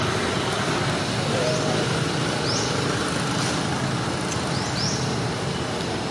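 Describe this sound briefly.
Outdoor tree-canopy ambience.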